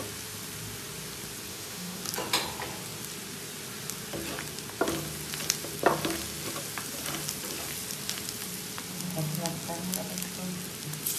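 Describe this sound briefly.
Pieces of mutton sizzling in oil in a pan, freshly coated with garam masala paste, while a wooden spatula stirs and scrapes them with short knocks against the pan.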